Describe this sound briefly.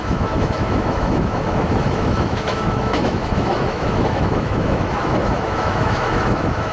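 Diesel-hauled passenger train running at speed, heard from an open coach door: steady loud rumble of wheels on the rails with clickety-clack over the joints.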